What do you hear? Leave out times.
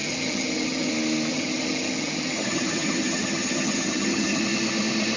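Anet A6 3D printer printing a PLA part: its stepper motors whine in steady tones that change pitch as the print head changes moves, over a steady hiss.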